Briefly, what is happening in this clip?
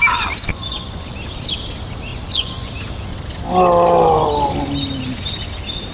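Birds chirping and twittering, many short high calls.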